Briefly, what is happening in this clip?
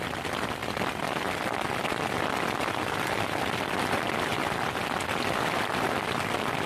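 Steady rain falling on a surface: a continuous dense hiss of countless small drop impacts.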